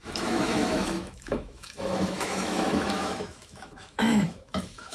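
Someone slurping sambhar close to the microphone in two long, noisy pulls, then a short voiced 'mm' about four seconds in.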